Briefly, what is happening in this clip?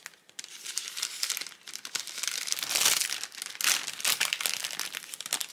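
Thin clear plastic bags crinkling and rustling continuously as muffins are slipped into them and the tops are gathered and twisted shut.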